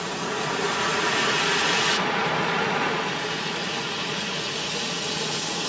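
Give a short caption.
Gas torch being lit.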